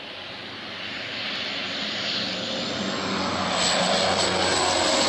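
Low-flying twin-engine amphibious water bomber coming overhead, its engine noise growing louder with a high whine that climbs slightly in pitch. About three and a half seconds in it grows loudest and rougher as the dropped water load crashes onto the road.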